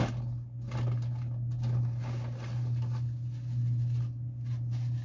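Light rustling and handling of paper food packaging, with a few soft knocks near the start, over a steady low hum.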